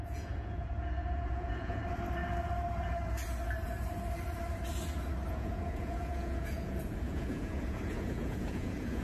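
Norfolk Southern diesel-hauled coal train passing close by: the locomotives rumble past, followed by a string of steel coal hoppers. A steady tone fades out about six and a half seconds in as the locomotives go by, and a few sharp clanks of wheels and couplers stand out above the rumble.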